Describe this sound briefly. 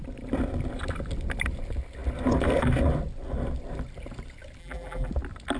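Underwater water noise on a spearfisher's camera as the diver swims down.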